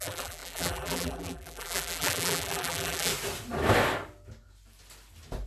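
Rattling and rustling of ice being fetched, probably from a freezer, lasting about four seconds and loudest just before it stops, then a single knock about five seconds in.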